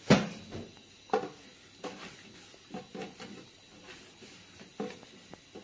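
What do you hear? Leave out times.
A few sharp knocks and clatters of objects being handled and set down.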